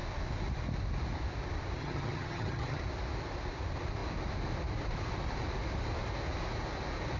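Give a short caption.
Ocean surf breaking and washing over the shallows around a rock, a steady rush of water with a deep rumble of wind buffeting the microphone.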